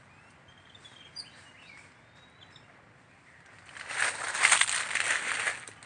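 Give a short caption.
A few faint bird chirps over quiet outdoor air.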